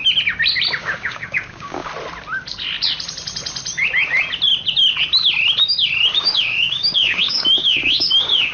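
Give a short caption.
Small birds chirping and twittering in quick runs, nearly without pause.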